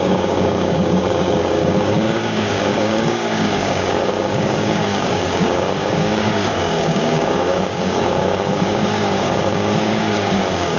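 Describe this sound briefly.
Suzuki 9.9 hp two-stroke outboard motor catching on a pull of the starter cord and running.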